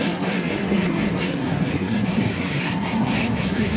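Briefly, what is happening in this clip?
Sponge and cloth scrubbing a plastic mug coated in baking soda and dish soap, with quick, steady back-and-forth rubbing strokes to lift water-stain marks.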